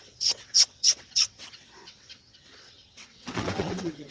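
A quick run of short sharp sounds, about three a second, then near the end a brief flurry of wingbeats as a white pet bird flaps up onto a mud wall.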